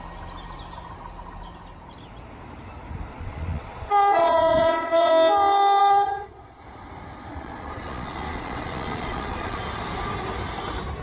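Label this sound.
train horn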